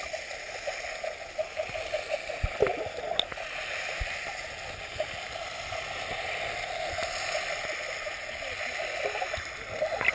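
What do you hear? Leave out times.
Muffled underwater sound heard through a submerged camera in shallow sea water: a steady wash of moving water with a fine crackle, and a few soft knocks.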